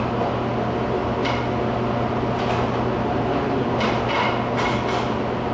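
Tape being pulled and wrapped around a bundle of split firewood: several short scraping pulls, with brief squeaks ('singing') about four to five seconds in, over a steady low hum.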